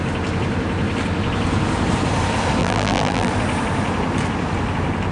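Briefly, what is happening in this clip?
A small canal tour boat's engine running steadily under way: a low, even hum with a fine rapid pulse, over a steady hiss of water and air.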